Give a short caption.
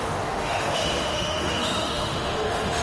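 Doubles badminton rally: sharp clicks of rackets hitting the shuttlecock.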